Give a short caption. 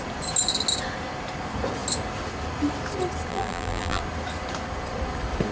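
Metal bangles clinking together on a wrist: a few light jingles with a short ringing.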